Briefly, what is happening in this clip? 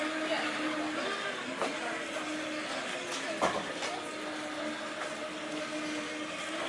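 A steady machine hum at one unchanging pitch, with faint voices in the background.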